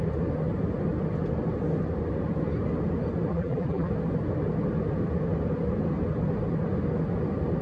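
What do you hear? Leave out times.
Steady cabin noise inside an Airbus A320-212 early in its descent: an even, loud roar of airflow and the CFM56 engines, with a steady low hum running under it.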